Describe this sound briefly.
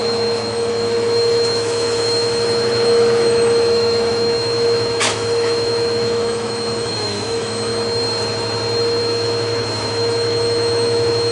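Bissell upright vacuum cleaner running steadily with a high motor whine as it picks up fluff and crunchy granules from carpet.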